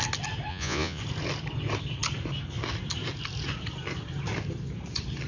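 Mouth biting and chewing a slice of raw cucumber, with crisp crunches at irregular intervals over a steady low hum.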